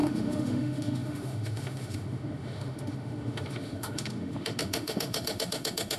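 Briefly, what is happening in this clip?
Ratchet wrench clicking as bolts inside a diesel engine's crankcase are turned.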